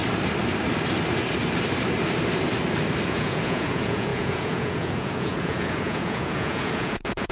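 Freight train of tank wagons rolling past and away, wheels clattering on the track in a steady rumble. The sound cuts off abruptly near the end.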